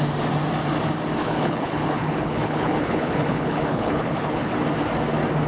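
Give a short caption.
Ford tractor running under load with a Gehl 1060 forage harvester chopping standing corn and blowing the silage out of its spout.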